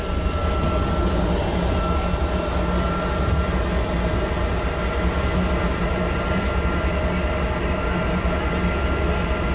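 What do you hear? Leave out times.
Cabin noise of a moving bus: a steady low rumble of engine and road noise, with a thin steady whine above it and a few light clicks and rattles.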